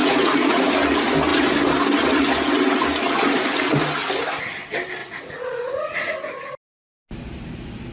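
Toilet flushing: water rushing loudly into the bowl for about five seconds, then fading, with a single knock about three and a half seconds in. As the flush dies away, a cat gives a drawn-out, wavering meow.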